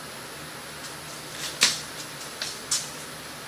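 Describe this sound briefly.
One-hand bar clamps being set and squeezed tight on a bundle of PVC pipes against a wooden frame: scattered sharp clicks and knocks of the clamp jaws and pipes, over a steady background hum.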